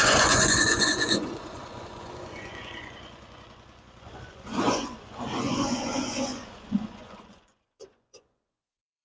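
The loader's engine being cranked by its starter without catching: a loud grinding burst that fades out over a few seconds, then two shorter, quieter attempts about four and a half and five and a half seconds in.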